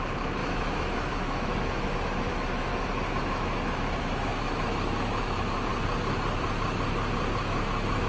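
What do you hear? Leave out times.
A motor vehicle engine idling with a steady, unbroken hum.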